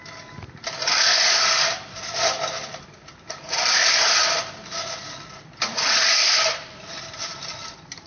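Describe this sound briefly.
Manual push reel lawn mower cutting grass.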